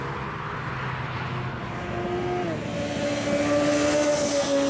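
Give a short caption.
Cars' engines at high revs passing by on a race track through corners.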